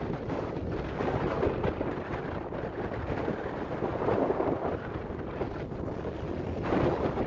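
Wind rushing over the microphone while riding fast downhill on snow, mixed with the scraping hiss of edges carving across packed, tracked-up snow. The rushing swells and eases every couple of seconds, as with each turn.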